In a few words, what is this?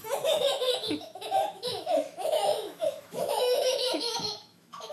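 baby laughter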